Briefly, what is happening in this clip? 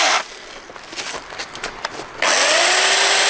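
Stihl chainsaw running steadily as it cuts into a square wooden beam, its pitch sagging and recovering under load.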